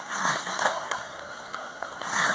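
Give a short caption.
Horse walking on soft sand-and-dirt arena footing: irregular muffled hoof crunches and scuffs, with a few sharper clicks.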